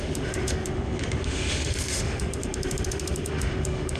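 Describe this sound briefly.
Fishing reel being worked during the fight with a hooked queenfish: runs of rapid mechanical clicking and ratcheting, over a steady low rumble.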